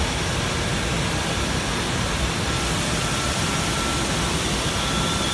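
Steady hum and rush of woodworking machinery running in a factory hall. Near the end a much louder, high-pitched hiss suddenly cuts in.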